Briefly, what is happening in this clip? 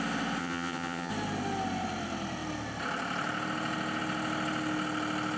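John Deere 5055E tractor's three-cylinder diesel engine running.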